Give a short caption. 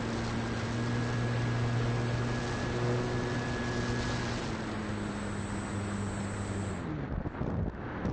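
Electric motor and propeller of a Flyzone Switch RC plane heard from an onboard camera: a loud, steady buzz with a high whine.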